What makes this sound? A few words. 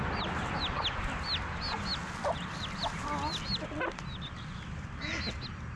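chick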